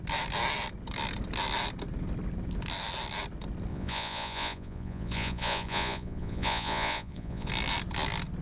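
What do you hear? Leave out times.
Shimano Tiagra 30W lever-drag big-game reel being wound in many short, uneven spurts, its gears whirring with each few turns of the handle as line is won back under the heavy strain of a hooked bluefin tuna. A steady low rumble runs underneath.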